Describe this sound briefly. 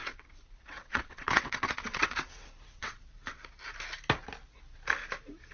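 Cardboard sparkler box being opened and its clear plastic sleeve crinkling and tearing as the sparklers are pulled out, with scattered clicks and taps of handling.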